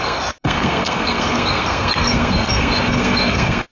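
Outdoor park ambience: a steady hush with short, high, repeated chirps of small birds. The sound cuts out completely twice, briefly, about half a second in and just before the end.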